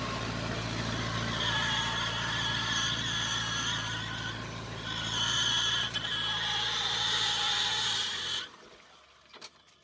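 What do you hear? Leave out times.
Paddy tractor with iron cage wheels running steadily as it works through flooded rice-field mud.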